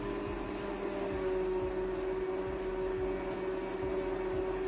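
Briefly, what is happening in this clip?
Electric mixer grinder with a steel jar running steadily, grinding rice into flour.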